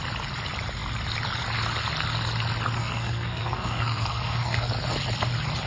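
Water pouring and trickling steadily onto soil around the roots of a mulberry tree as it is watered.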